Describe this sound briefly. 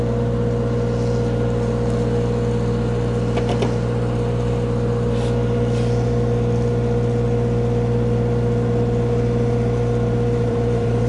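Engine-driven welder running steadily at high idle.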